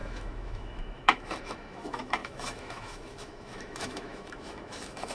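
Light scratching and scattered small clicks of a pen tip being poked and scraped in old drilled holes in the thin plywood inner lining of a boat's hull, probing the hollow space behind it.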